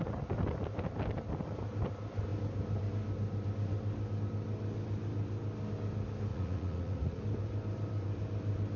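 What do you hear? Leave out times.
Towing motorboat's engine running steadily at speed, a constant low hum, with wind on the microphone.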